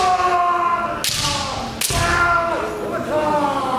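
Bamboo shinai strikes in a kendo exchange: three sharp cracks, one at the start, one just past a second in and one at two seconds, with the fencers' long, drawn-out kiai shouts falling in pitch between and after them.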